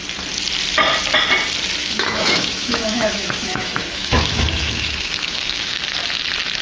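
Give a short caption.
Pork chops frying in a pan with a steady sizzling hiss, over scattered clinks, scrapes and knocks of pots, a lid and utensils.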